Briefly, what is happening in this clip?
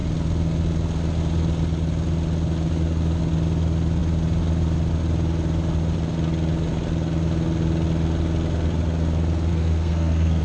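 Citabria light plane's Lycoming four-cylinder engine and propeller running steadily at low power on the grass.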